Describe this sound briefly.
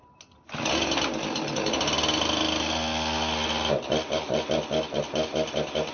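A Husqvarna 346XP two-stroke chainsaw cold-started.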